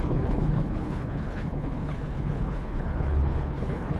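Steady low hum and rumble of background noise, with a few faint clicks in the first second or two.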